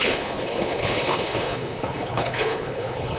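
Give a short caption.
Food sizzling in a hot wok as it is stir-fried, with frequent sharp clanks of a metal spatula against the pan.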